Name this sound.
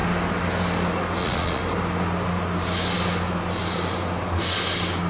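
breathing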